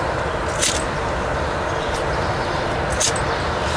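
A tobacco pipe being lit and puffed: two short, sharp hissing sounds, one about a second in and one near the end, over a steady background rush of outdoor noise.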